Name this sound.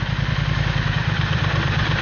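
motorcycle exhaust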